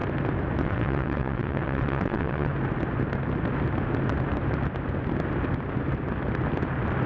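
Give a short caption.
Yamaha TDM parallel-twin motorcycle engine pulling through the gears.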